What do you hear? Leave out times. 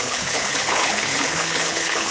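Whole cleaned crabs sizzling as they go into lightly heated oil in a steel pot, with a few sharp knocks of shells landing. The sizzle builds a little as more crabs go in.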